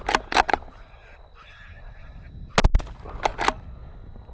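A single loud .223 rifle shot from a Ruger American Ranch about three seconds in, followed by a few short, sharp clicks. A similar quick run of sharp clicks comes at the very start.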